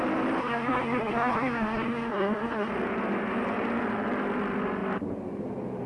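Several model racing cars' small two-stroke glow engines buzzing at high revs, their pitches sliding up and down against one another as the cars race. About four and a half seconds in, the sound suddenly turns duller and lower.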